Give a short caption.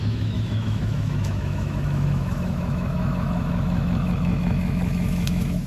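Ford F-250's 7.3-litre turbo diesel V8 running as the truck drives on grass.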